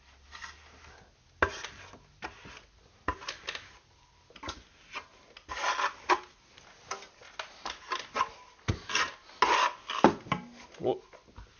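Steel drywall finishing trowel scraping and spreading joint compound across the wall in short, irregular strokes, with a few sharp clicks of metal, while skimming a coat of mud over a crack repair.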